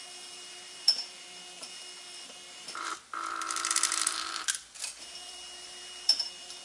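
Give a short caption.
Kraemer UTS tablet testing machine's transport mechanism running.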